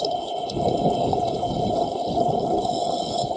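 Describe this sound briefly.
Underwater sound picked up through a dive camera's housing.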